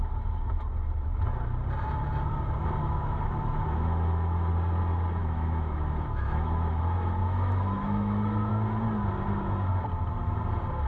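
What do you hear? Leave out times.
Arctic Cat Wildcat side-by-side's twin-cylinder engine running under way on a dirt trail, its revs rising and falling as it drives, heard from inside the open cab.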